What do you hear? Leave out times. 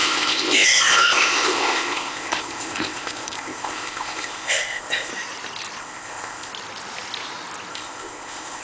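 A man tipping off an inflatable pool chair into the water.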